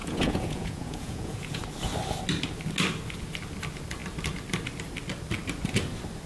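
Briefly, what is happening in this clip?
Scattered light clicks and rustles of hands working a hand screwdriver, screws and the plastic back plate of a wired gas detector as the plate is screwed to the wall.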